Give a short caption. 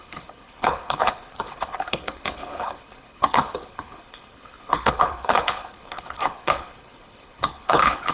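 Tech Deck fingerboard being flipped and landed on a plastic box lid and a tabletop: irregular sharp clicks and clacks of the little deck and plastic wheels, some single and some in quick flurries.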